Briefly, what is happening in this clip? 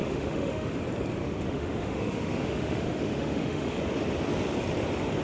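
Steady rush of sea surf washing and foaming around reef rocks, with no distinct breaks or impacts.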